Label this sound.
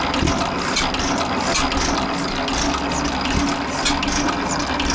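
stationary engine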